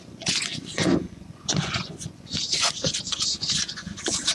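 A stack of 2016 Topps Premier Gold soccer trading cards being flipped through by hand, cards sliding and scraping against each other in short irregular strokes, with one louder scrape about half a second in.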